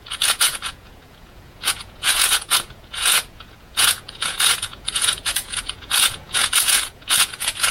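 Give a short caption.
A 6x6 speedcube being turned fast by hand: its plastic layers click and scrape in quick runs of turns, broken by short pauses.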